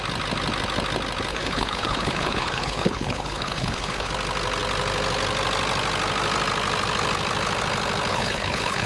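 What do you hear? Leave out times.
Ford Power Stroke V8 turbo-diesel in a Super Duty truck, idling steadily with the hood open.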